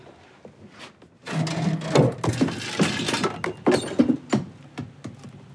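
A homemade chain-reaction contraption of toy parts, tubes and building blocks running: a quick run of clicks, clacks and rattles as its parts set each other off, starting about a second in and stopping about three seconds later.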